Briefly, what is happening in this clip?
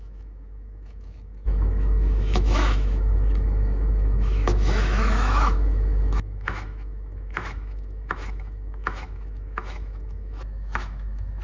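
Kitchen knife slicing a cucumber into rounds on a wooden cutting board.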